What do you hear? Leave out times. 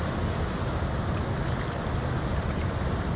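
Swollen, muddy mountain river rushing through rapids and around boulders, a loud steady churning of white water.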